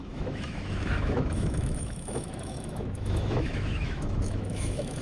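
Steady wind and water rumble around a small open boat, with a spinning reel being cranked and a few faint clicks as a giant trevally is fought on a popping rod.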